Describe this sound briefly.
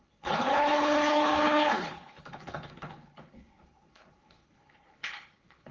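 Hand-held immersion blender whirring in a tall beaker, emulsifying garlic and olive oil into alioli.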